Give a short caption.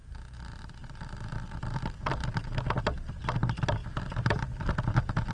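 Off-road 4x4 driving over a rough, rocky dirt track, heard from inside the cabin: a steady low engine and road rumble.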